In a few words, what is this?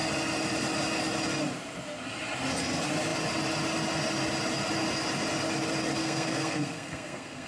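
truck engine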